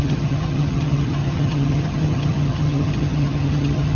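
Pickup truck engine idling steadily, with a light tick about every 0.7 s from the hazard flasher.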